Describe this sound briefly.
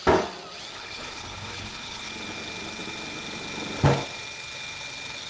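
Power drill boring a hole through the steel lid of a 55-gallon drum, running steadily.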